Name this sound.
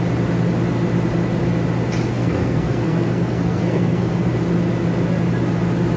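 electric train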